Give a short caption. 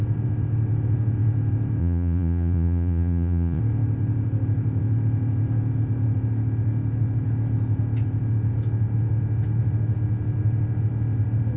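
Steady in-cabin drone of an Airbus A350-900 in climb after takeoff: a loud low hum from its Rolls-Royce Trent XWB engines and airflow, with a few faint clicks.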